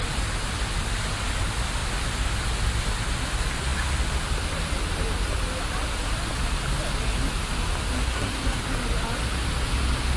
paris, hotel de ville, fountain
a large sprinkling fountain ensemble parallel to the rue de rivoli with dense traffic
cityscape international - social ambiences and topographic field recordings